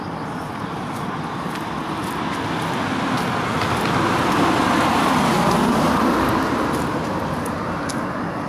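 A car passing on the road, its engine and tyre noise growing louder to a peak about five and a half seconds in, then fading away.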